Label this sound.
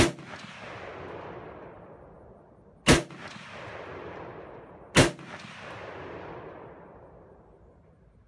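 rifle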